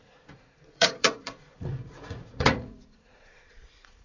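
Hinged metal switchboard enclosure lid being swung shut and latched: a few sharp knocks about a second in, a dull thud, then another sharp knock near three seconds.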